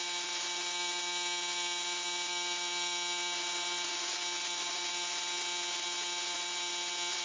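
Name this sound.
hum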